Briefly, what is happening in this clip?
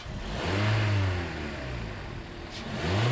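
2012 Toyota Corolla S's 1.8-litre four-cylinder engine idling steadily with the hood open.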